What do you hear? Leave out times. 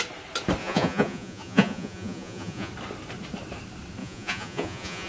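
Scattered clicks and knocks of plastic kitchenware being handled and set down as the parts of a Magic Bullet blender are taken out.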